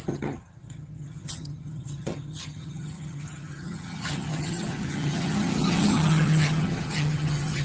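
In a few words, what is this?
motor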